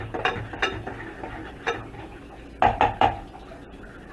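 A metal fork stirring melted butter in a small saucepan, clicking lightly against the pan a few times, then three sharp metal clinks in quick succession about three seconds in.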